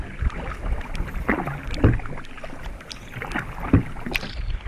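Solo canoe being paddled through choppy water: a wooden paddle's strokes splashing, with water lapping and slapping against the hull, and a low wind rumble on the microphone.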